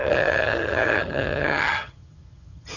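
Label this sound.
sigh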